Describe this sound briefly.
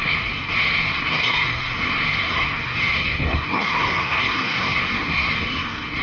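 Several dirt bike engines running and revving.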